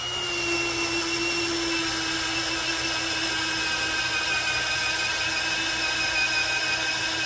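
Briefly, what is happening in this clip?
Cordless drill boring a long wood bit down through a wooden bunker board.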